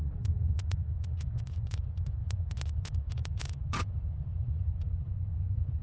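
Steady low rumble, with a quick run of sharp clicks over the first four seconds; the last click, about four seconds in, is longer.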